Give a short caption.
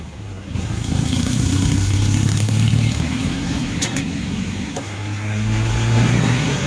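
A motor vehicle engine running.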